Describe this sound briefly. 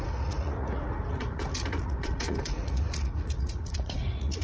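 A crinkly sparkly wand toy rustling and crackling in irregular bursts as a cat bats and grabs at it.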